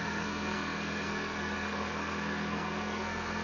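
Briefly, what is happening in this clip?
1960 Hoover Convertible Model 31 upright vacuum cleaner running steadily while vacuuming: a constant hum with a high, steady motor whine, the low hum shifting slightly now and then.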